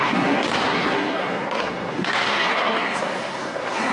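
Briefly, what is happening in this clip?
Hockey goalie's skate blades and leg pads scraping and sliding on ice during crease movement.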